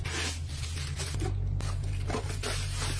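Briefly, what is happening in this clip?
Unboxing handling sounds: bubble wrap crinkling as it is pulled from a cardboard box, and scrapes, taps and clicks of cardboard flaps and packaging. A steady low hum runs underneath.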